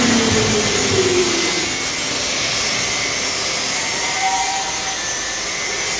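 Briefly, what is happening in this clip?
Metro station noise: a steady hiss throughout.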